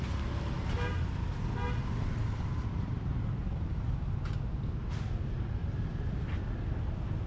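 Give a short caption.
Street traffic: a steady rumble of passing vehicles.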